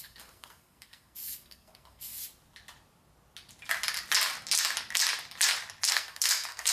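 Aerosol spray paint can: a few short hisses of spray about a second apart. About three and a half seconds in comes a faster, louder run of sharp bursts, roughly three a second.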